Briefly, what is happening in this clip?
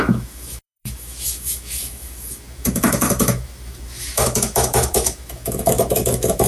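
Typing on the keys of an Apple Magic Keyboard for iPad Pro, in quick runs of light key clicks with short pauses between them.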